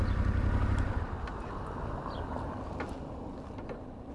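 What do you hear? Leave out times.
Parallel-twin adventure motorcycle engine running at low speed as the bike rolls up and stops.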